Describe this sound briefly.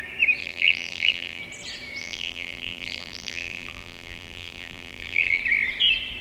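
Small bird chirping quietly.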